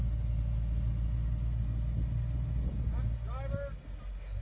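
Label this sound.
buggy engine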